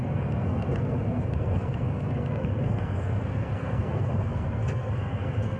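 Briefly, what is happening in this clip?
Road traffic heard from inside a moving vehicle: a steady low engine and road rumble.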